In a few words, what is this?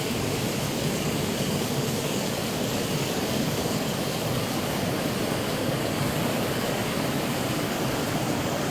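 waterfall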